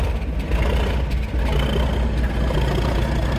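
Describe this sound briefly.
Class 37 diesel-electric locomotive with its English Electric V12 engine working hard as it pulls away and passes.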